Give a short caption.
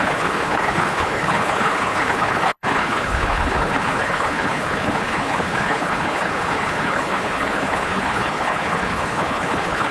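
Steady rain falling, an even dense hiss.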